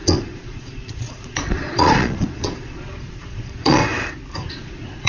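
A metal fork clinking against a bowl as cooked garlic is mashed with it: about four sharp knocks a second or two apart, each ringing briefly, with a few lighter ticks between.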